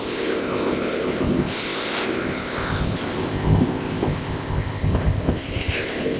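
Surf: small waves breaking and washing up the shore, with wind buffeting the microphone.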